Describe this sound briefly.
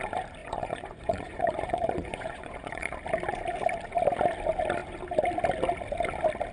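Pool water heard underwater through a camera's waterproof housing: muffled, uneven swirling and gurgling.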